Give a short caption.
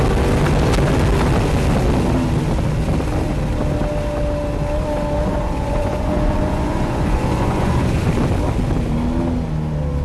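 C5 Corvette Z06's LS6 V8 running hard on track, heard from inside the car.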